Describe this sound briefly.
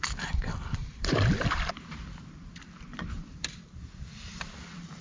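Scattered clicks, knocks and rustles of a small caught fish being handled and unhooked with pliers on a boat deck.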